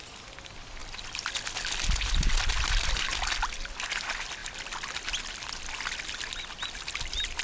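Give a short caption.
Ducks bathing in shallow water: irregular splashing and sloshing with some wing-flapping, and a few faint short bird calls.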